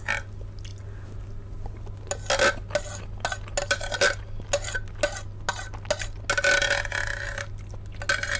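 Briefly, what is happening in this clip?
Eating with a metal spoon from a ceramic plate: irregular spoon clinks and scrapes on the plate and close-up mouth sounds of eating rice porridge, picked up by a clip-on microphone. A steady low hum runs underneath.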